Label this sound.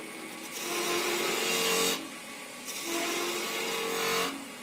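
wood lathe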